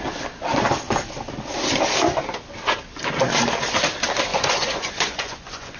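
A cardboard box being opened by hand, its flaps pulled back and the paper packing inside rustled and crinkled: an irregular run of rustles and crackles.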